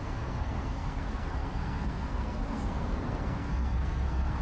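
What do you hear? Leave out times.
Steady low outdoor rumble, like distant traffic, with a couple of faint high chirps.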